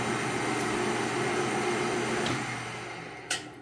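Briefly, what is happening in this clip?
Metal lathe running steadily, turning a .50 BMG bullet while the tool cuts its jacket away.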